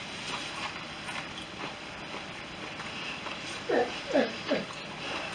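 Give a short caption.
A tortilla chip being bitten and chewed with the mouth close to the microphone: a loud first crunch.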